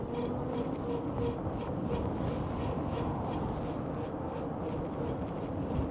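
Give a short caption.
Riding an e-bike on city streets: a steady rumble of road and wind noise with passing traffic, a faint steady hum, and a rapid light ticking.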